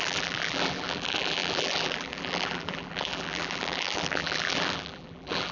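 Clear plastic garment packets crinkling in irregular bursts as packed kurtis are handled and shifted on a pile, with a short lull about five seconds in.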